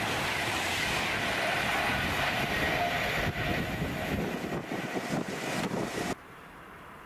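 Avanti West Coast Class 390 Pendolino electric train running at speed: a loud, steady rush of wheel and air noise with a faint whine. It cuts off abruptly about six seconds in, leaving a much quieter background.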